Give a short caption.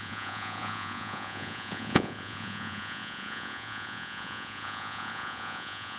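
Small boilie dough mixer running steadily, its motor humming as the mixing fingers turn the dough in a stainless steel pot.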